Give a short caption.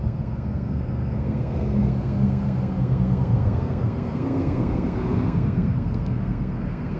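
Low, steady rumble of an engine running nearby.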